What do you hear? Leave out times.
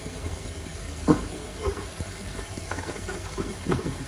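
Onion-tomato masala sizzling in a metal kadhai over a gas flame, with a few short scrapes and taps of a spoon against the pan.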